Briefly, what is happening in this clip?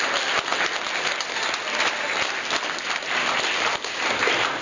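Audience applauding steadily.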